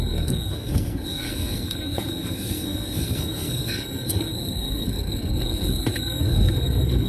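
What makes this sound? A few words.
car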